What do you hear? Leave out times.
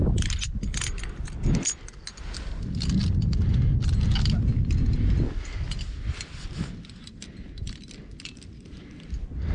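Climbing hardware jangling and clinking: carabiners and cams on a harness gear rack knocking against each other as the climber moves.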